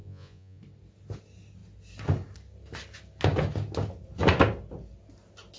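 A folding wooden clothes drying rack being handled and set up, giving a series of short wooden knocks and clunks. The loudest come about two, three and a half, and four and a half seconds in.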